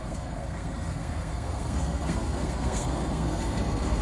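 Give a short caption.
Train running with a rumble.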